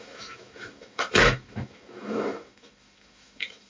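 A few knocks from handling on a desk: a sharp knock about one and a half seconds in, much louder than the lighter knocks just before and after it, then a soft rustle.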